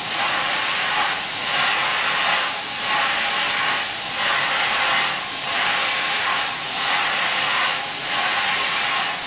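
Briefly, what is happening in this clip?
Compressed air jetting from the blow-off nozzles of an automated chip-cleaning machine: a steady, loud hiss.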